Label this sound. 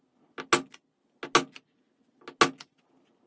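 mallet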